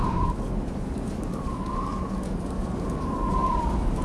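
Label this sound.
bird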